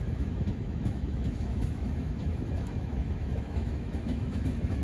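Karnataka Express running through a station without stopping, heard from aboard a coach: a steady low rumble of the wheels on the rails with occasional light clicks from the wheels over the track.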